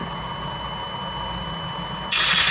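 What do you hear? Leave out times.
Steady machinery hum with a faint high tone.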